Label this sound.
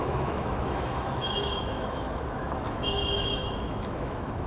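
traffic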